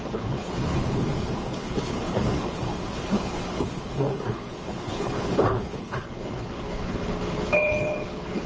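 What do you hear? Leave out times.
Metro-North commuter train running at speed, heard from inside the car: a steady rumble of wheels on the rails, with a few sharp knocks from the track.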